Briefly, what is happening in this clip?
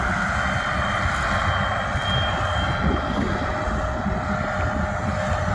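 Tractor engine running steadily as it drives a mower through standing grass, heard across the field, with wind rumbling on the microphone.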